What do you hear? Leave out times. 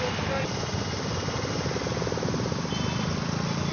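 Busy road traffic heard from a moving vehicle: a steady run of engine and road noise.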